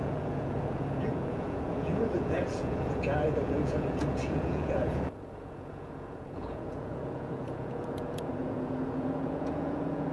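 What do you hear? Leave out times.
Engine and road noise inside a moving car's cabin, with indistinct voices in the background.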